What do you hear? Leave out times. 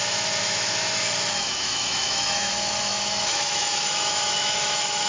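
A small engine or machine running with a steady drone.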